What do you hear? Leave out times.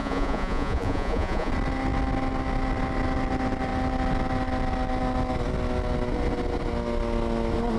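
Sportbike engine running at a steady cruise, its pitch slowly sinking.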